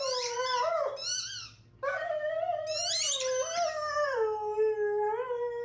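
A dog howling with a ball held in its mouth: two long, wavering howls, the first breaking off about two seconds in and the second following after a brief pause, sliding down in pitch and back up.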